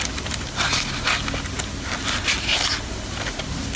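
Soft, scattered rustles and flicks of paper as the pages of a tarot guidebook are leafed through, faint over a low steady room hum.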